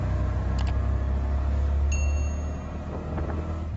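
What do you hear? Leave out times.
Low steady rumble of road traffic and a moving vehicle.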